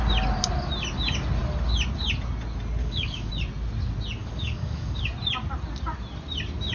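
Chicks peeping: short, high, downward-sliding chirps repeating two or three times a second, over a low rumble.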